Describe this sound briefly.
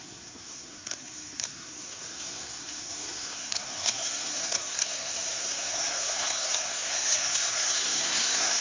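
N-gauge model electric trains running on plastic-based canted track: a steady running hum and hiss with many sharp clicks from the wheels crossing the rail joints.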